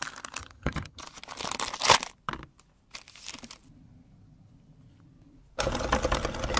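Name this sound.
meat grinder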